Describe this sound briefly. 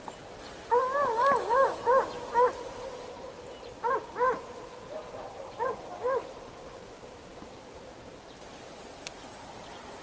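An animal calling: clusters of short, pitched, wavering calls over a steady low background.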